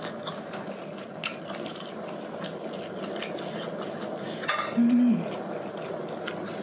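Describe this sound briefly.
Hotpot broth simmering steadily in an electric hot pot, with scattered light clicks of wooden chopsticks against the pot and dishes.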